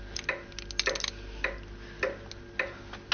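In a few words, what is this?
clock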